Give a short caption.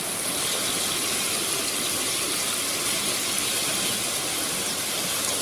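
River water rushing and splashing over shallow rocks at the shore of a rapid, a steady continuous wash.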